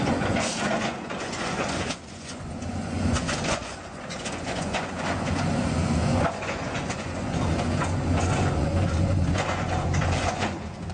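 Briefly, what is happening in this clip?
Hyundai tracked excavator demolishing a wood-framed building: timber cracking, splintering and crashing in repeated sharp impacts over the excavator's diesel engine working under load.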